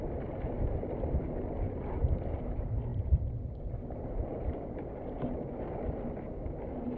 Jūrmala, Latvia, under the roots
stong wind at the sea. hydrophone is burried under the rooths of grass ans amall trees, additional geophone is sticked in sand
Vidzeme, Latvija, 21 July